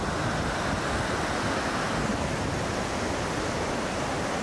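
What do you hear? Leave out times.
Waterfall and mountain river water rushing, a loud, steady roar of white water.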